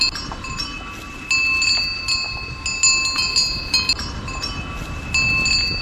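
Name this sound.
chime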